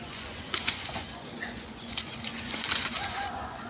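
Dry grass and brush rustling and crackling in short bursts as it is handled by hand. A faint held tone comes in near the end.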